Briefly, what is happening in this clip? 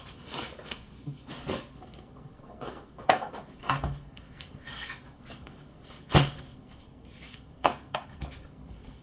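Upper Deck The Cup hockey card tin being opened by hand: irregular scrapes, rustles and clicks as the metal lid comes off and the inner box is pulled out.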